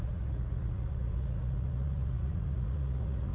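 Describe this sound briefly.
1973 Ford F350 pickup's engine and exhaust heard from inside the cab while driving, over steady road and tyre noise.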